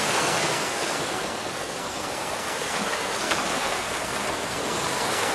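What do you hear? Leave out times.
A rushing, surf-like wash of noise that swells and eases in slow waves.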